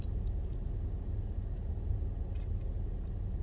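Steady low rumble of a car, heard inside the cabin, with a couple of faint clicks.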